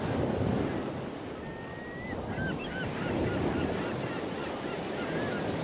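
Ocean surf and waves, a steady rushing wash, with a scatter of short high chirping calls in the middle stretch.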